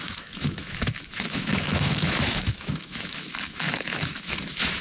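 Rustling and crackling of dry forest-floor litter, leaves, moss and small twigs, being stepped through or handled, with irregular sharp snaps and a louder patch of rustling about two seconds in.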